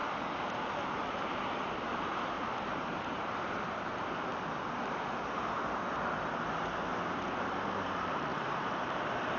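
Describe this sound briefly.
Steady rumble of vehicle traffic.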